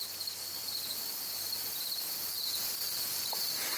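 Insects chirping outdoors: a steady high-pitched trill with pulsing groups of chirps over a faint hiss, and one brief short tone about three and a half seconds in.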